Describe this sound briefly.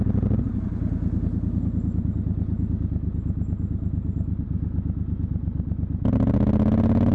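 Triumph Scrambler 1200 XC's 1200 cc parallel-twin engine running under way.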